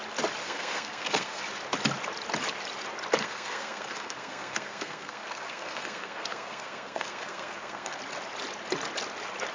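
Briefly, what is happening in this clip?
Water hissing and slapping along the hull of a moving boat: a steady wash with frequent, irregular small splashes.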